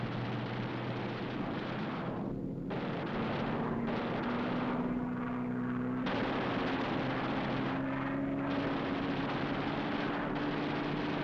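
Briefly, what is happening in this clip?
Piston-engined fighter plane's engine droning on an old film soundtrack.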